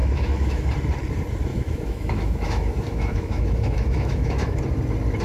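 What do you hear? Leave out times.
Heavy diesel earthmoving machinery running.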